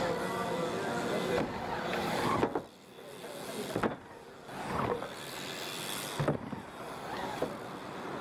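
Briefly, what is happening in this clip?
BMX bike tyres rolling fast over wooden ramp surfaces, a whirring that rises and falls as the riders pump through the transitions, with a few sharp knocks of wheels hitting the wood.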